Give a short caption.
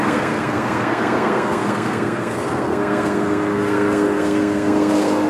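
Small quadcopter drone flying overhead, its rotors humming in several tones that drift in pitch as it moves.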